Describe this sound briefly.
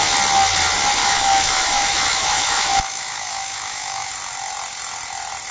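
Elite Direto direct-drive smart trainer whining steadily under pedalling.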